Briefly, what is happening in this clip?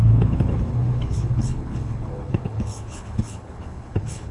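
Sparse, faint computer mouse clicks.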